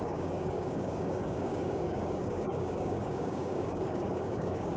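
Steady, loud drone of a military helicopter's engine and rotor, heard from inside the cabin.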